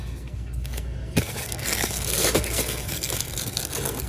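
Plastic-wrapped pack of paper towels crinkling and rustling as it is handled, with a sharp knock about one and a half seconds in.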